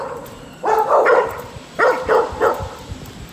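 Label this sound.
dog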